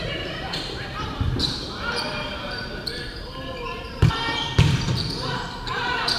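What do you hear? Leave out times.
Volleyball being hit during a rally drill: a handful of sharp slaps of hands on the ball.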